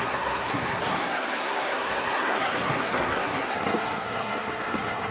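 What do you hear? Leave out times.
Shallow mountain stream running over stones: a steady rushing.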